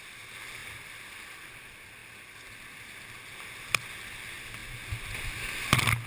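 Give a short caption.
Rushing whitewater of a class V river rapid heard from inside a kayak, swelling and easing as the boat runs through the waves.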